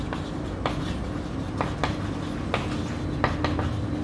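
Chalk writing on a blackboard: about eight short, sharp, irregular taps and scrapes as words are chalked, over a faint steady room hum.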